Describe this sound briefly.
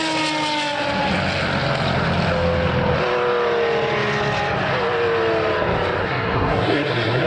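1987 Jaguar XJR-8 Group C car's V12 engine going past at speed and pulling away through a corner.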